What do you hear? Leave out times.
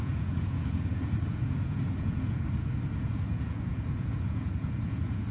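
A train passing on the railway line: a steady low rumble that holds level.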